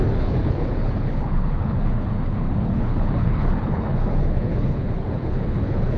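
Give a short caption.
Airflow rushing over the microphone of a camera mounted on a hang glider in flight: a loud, steady rush of wind noise that swells and eases now and then.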